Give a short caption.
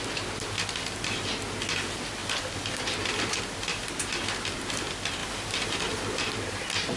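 Metal knitting needles ticking and clicking as rib stitches are worked, knits knitted and purls purled.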